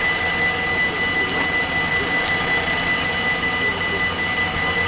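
Dutch level-crossing warning bells (AHOB half-barrier crossing) ringing continuously as a high steady ringing, with the barriers down ahead of a train. A low steady hum of waiting cars' engines idling lies beneath.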